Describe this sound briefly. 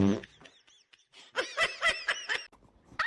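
Quick bursts of human laughter.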